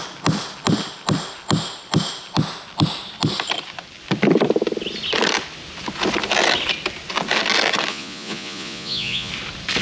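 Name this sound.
hammer and chisel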